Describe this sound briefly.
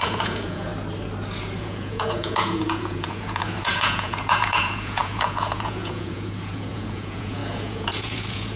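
Plastic dome security camera being taken apart with a small screwdriver.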